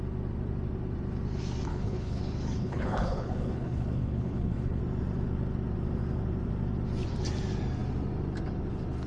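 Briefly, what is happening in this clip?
Mercedes Actros truck's diesel engine idling steadily, heard from inside the cab.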